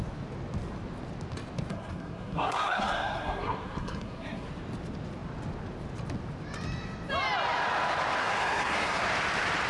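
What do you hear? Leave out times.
A badminton rally.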